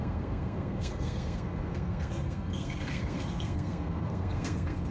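Steady low rumble inside an Amtrak passenger car pulling into a station, with bags rustling and scraping against the metal luggage rack as they are pulled out, about a second in, again around two to three seconds in, and near the end.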